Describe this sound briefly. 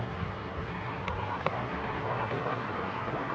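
Heavy downpour of rain, heard from a moving golf cart, with a low rumble from the cart and wind on the microphone.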